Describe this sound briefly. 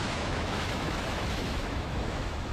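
Wind rushing and buffeting on the microphone.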